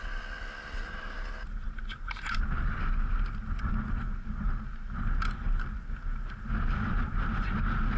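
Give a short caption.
A steady mechanical drone over low rumble.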